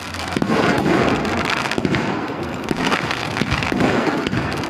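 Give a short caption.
Consumer (Class C) aerial fireworks: a near-continuous string of sharp bangs and crackles from shells bursting overhead.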